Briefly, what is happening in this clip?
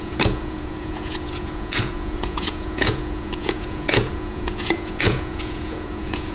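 A stack of glossy Panini Certified hockey trading cards flipped through by hand: irregular sharp clicks and snaps as each card slides off the stack. A faint steady hum runs underneath.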